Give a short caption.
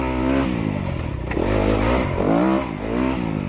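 Dirt bike engine revving up and down over and over as the throttle is opened and closed.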